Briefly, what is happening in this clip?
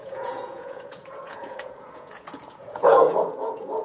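A dog eating from a stainless steel bowl: chewing, with many sharp clicks of mouth and food against the metal.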